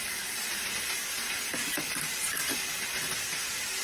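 Wooden spatula clicking and scraping against the pan while carrots, peas and onion fry, with a quick run of sharp clicks about halfway through over a steady sizzle.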